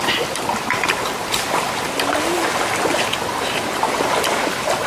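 Eating cooked snails: scattered small clicks and taps as snail shells and a picking stick are handled, with chewing mouth sounds, and one sharp click about a second in.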